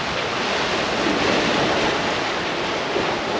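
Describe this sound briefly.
Sea water rushing and splashing past a Leopard 45 catamaran under sail and churning in its wake, with wind buffeting the microphone. The rush rises and falls in gentle surges.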